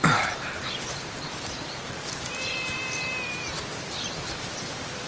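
Horse calling with a short cry that falls steeply in pitch just after the start, as the riders rein in and dismount. About halfway through, a thin high call lasts about a second.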